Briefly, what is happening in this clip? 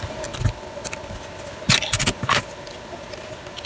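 Irregular small clicks and taps of a smartphone's frame, parts and a small screwdriver being handled on a silicone repair mat during a screen replacement. A few sharper clicks stand out, over a faint steady hum.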